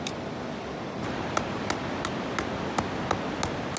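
Splitting kindling by batoning: a stick of wood knocks a blade down through a split of firewood on a stump. About eight sharp wooden knocks come at an even pace of roughly three a second, starting about one and a half seconds in.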